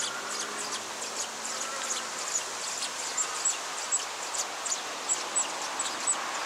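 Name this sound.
animal calls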